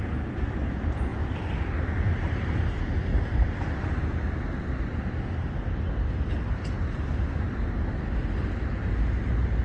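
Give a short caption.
Steady road traffic passing: cars and other motor vehicles making an even rumble, with single vehicles swelling now and then as they go by.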